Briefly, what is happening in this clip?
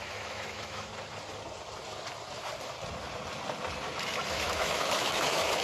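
Battery-powered Lego City passenger train (Powered Up) running over plastic Lego track.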